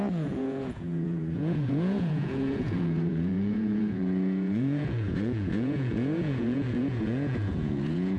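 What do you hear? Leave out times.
Snowmobile engine revving under the rider's throttle, its pitch climbing and dropping over and over as the sled accelerates and eases off.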